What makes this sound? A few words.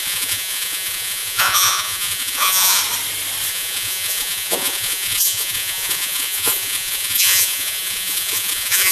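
mixing bowl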